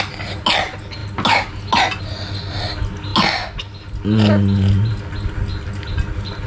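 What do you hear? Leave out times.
A person coughing in about five short bursts.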